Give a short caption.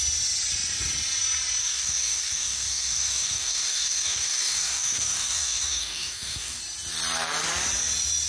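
Align T-Rex 450 Pro DFC electric RC helicopter in flight: a steady high motor and rotor whine over a low rumble.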